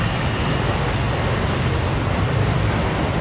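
Steady hum and hiss of street traffic, with an even low engine drone.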